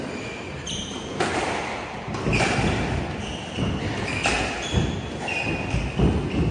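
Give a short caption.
Squash rally: the ball being struck by rackets and smacking off the court walls and floor in sharp, irregular echoing hits, with short squeaks of shoes on the wooden floor between them.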